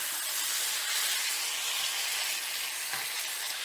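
Beef pieces, onion, tomato and yellow pepper sizzling steadily in a frying pan with soy sauce and vinegar: a stir-fry cooking over high heat.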